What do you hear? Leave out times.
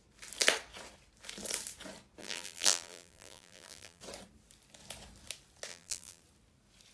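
Neon green snow fizz slime, a crunchy slime, being squeezed, stretched and pressed by hand, crackling and crunching in irregular bursts with short lulls between.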